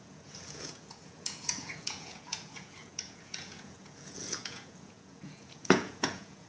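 Scattered light clicks and taps of eating at the table, handling food and tableware, with a sharper click about six seconds in.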